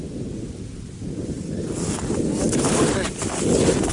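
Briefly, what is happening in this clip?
Wind buffeting the camera microphone in a steady low rumble.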